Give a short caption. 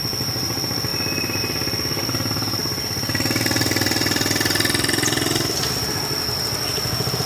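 Motor vehicle engines passing.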